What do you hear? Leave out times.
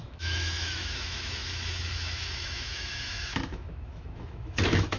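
Cordless drill backing out small Phillips screws from a window shade's headrail: a short run, a brief stop.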